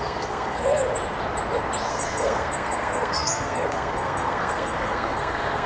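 Mourning dove cooing: a run of soft, low hoots. Over it, a small bird gives short, high, thin chip notes again and again.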